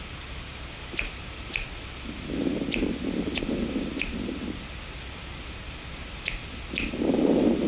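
Seven sharp, brief clicks, in a pair, then three, then another pair, each about half a second apart. Soft, muffled low rushing sounds come in between and after the clicks.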